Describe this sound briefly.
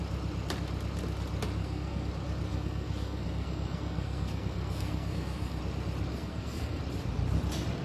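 Telehandler engine running steadily as its boom raises a heavy air receiver tank, with a few sharp clicks over the drone.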